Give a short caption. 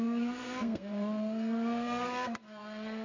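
Rally car engines revving hard through the gears as the cars pass, the pitch climbing and dropping at each gear change; several passes are cut together, including a Peugeot 208 and a Citroën C4 WRC.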